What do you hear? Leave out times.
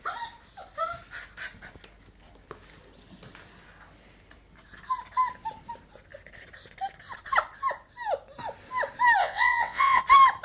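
Eight-week-old German Shepherd puppy whining.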